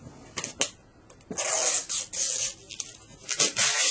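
Packing tape and plastic wrapping being peeled and pulled off a new computer: a few light clicks, then two stretches of crackly peeling and rustling, the first about one and a half seconds in and the second shorter, near the end.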